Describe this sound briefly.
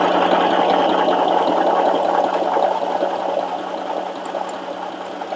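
FHSM 505 mini sewing machine running steadily, its small motor driving the needle as it stitches along the buttonhole under the buttonhole foot.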